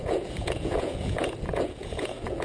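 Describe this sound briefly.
Hurried footsteps through long grass: a steady series of footfalls as a person moves quickly on foot.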